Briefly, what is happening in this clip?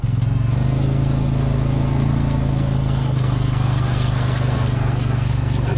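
Farm vehicle engine running while driving: a fast pulsing note at low revs.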